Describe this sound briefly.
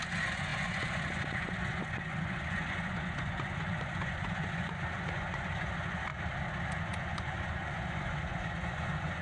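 Kubota combine rice harvester running steadily as it cuts ripe rice: a continuous engine and machinery drone with a strong low hum.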